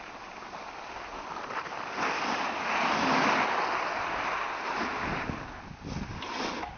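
Snowboard sliding and scraping over packed snow, a rushing hiss that swells for a couple of seconds in the middle, with wind on the microphone.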